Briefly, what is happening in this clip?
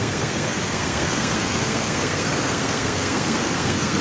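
Steady rush of water pouring over a low brick weir and churning white below.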